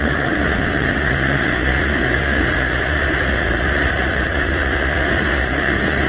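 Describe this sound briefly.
Steady loud hiss over a low rumble, with no distinct events: the background noise of a very quiet recording that has been heavily amplified.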